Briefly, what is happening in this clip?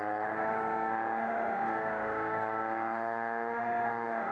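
Hand-cranked air raid siren wailing loudly as it is cranked by hand, its pitch held with a slight waver.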